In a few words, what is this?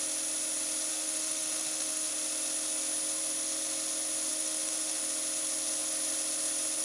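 lathe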